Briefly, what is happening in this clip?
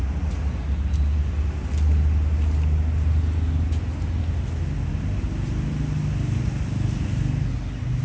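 Low rumble of a motor vehicle engine running.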